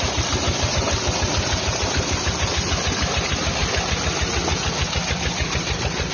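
NR 20 hp diesel engine running steadily and relaxed, not revving hard, with an even low chugging beat, driving a 6-inch Intan irrigation pump. Over it is the continuous rush of a large stream of water pouring from the pump's outlet pipe into a concrete channel.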